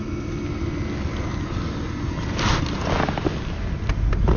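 Netted northern pike being handled aboard a fishing boat: a short rush of noise about two and a half seconds in and a few knocks near the end, over wind on the microphone and a low steady hum.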